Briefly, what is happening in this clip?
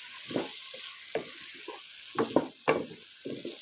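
Potato chunks frying in a spiced tomato masala with a steady sizzle, while a wooden spatula stirs them, knocking and scraping against the kadai again and again at an uneven pace.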